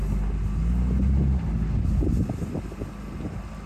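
A wheel loader's diesel engine running steadily as it holds a raised bucket of crushed stone, dropping back about one and a half seconds in. Shortly after, a brief clatter as the stone pours into the steel body of the tipper.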